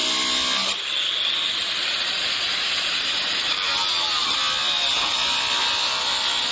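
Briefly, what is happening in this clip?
Electric angle grinder cutting through a thick aluminium downpipe casing: a loud, continuous high whine, with the motor's pitch sagging and recovering as the disc bites into the metal. The sound breaks off and resumes abruptly several times.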